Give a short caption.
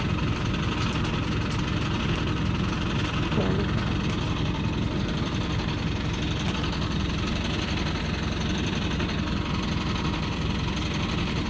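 Engine of the machine holding up a steel rebar cage, running steadily at idle, with a few faint clicks.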